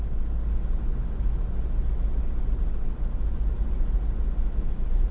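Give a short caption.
Steady low rumble of a camper van's engine and tyres on a wet road, heard from inside the cab while driving.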